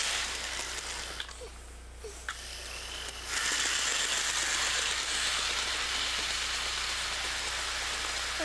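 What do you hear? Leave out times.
Toy electric train running around its track.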